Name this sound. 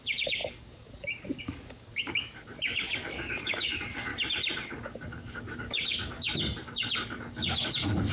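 chick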